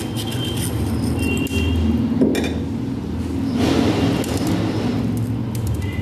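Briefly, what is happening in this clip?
Small stones clinking and scraping against a clay pot as a clump of guppy grass is handled and pressed into it, over a steady low hum.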